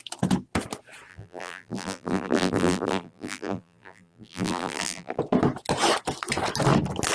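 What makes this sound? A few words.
foil wrapper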